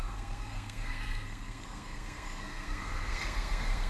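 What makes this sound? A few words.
ATV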